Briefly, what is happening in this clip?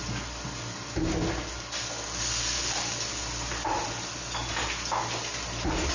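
Kitchen clatter: scattered knocks and clinks of pots, utensils and cupboards.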